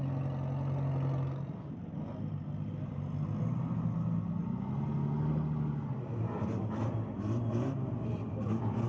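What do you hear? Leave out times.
Banger-racing car engines running in the pits, revving up and down now and then.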